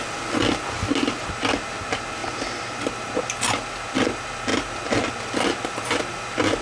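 A person chewing ice cubes, crunching them in short, uneven bites about twice a second.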